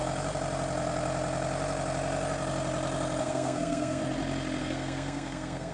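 1986 Kawasaki GPZ1000R's inline-four engine running steadily at an even idle, fitted with replacement ignition coils, as it is warmed up to operating temperature to check whether the fault of falling on its face when hot is cured.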